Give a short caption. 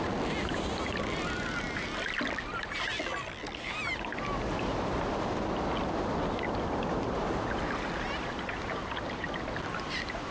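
Ocean surf breaking against a seawall and washing over the promenade.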